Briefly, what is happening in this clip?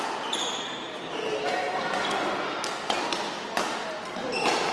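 Badminton rackets hitting a shuttlecock in a fast doubles rally: sharp, irregular hits, with short high squeaks from court shoes between them and voices in the background.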